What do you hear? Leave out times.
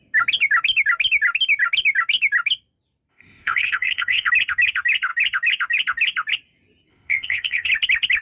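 Caged yellow-vented bulbul (trucukan) singing loudly.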